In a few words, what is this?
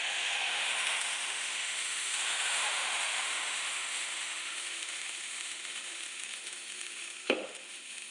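waffle iron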